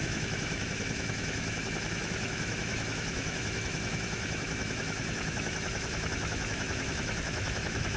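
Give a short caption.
Helicopter in flight, heard from a camera mounted on its outside: a steady rapid rotor beat with a constant high turbine whine, under heavy wind-and-engine noise.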